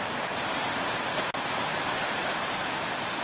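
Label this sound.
stream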